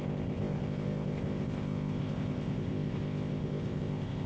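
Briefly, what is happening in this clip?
Small engine of a rice harvester running steadily, its pitch shifting slightly now and then.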